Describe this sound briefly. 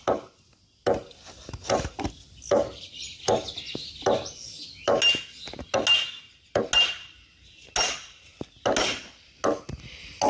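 A long-handled blade chopping into green bamboo poles to split them.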